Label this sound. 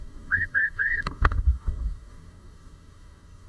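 fish splash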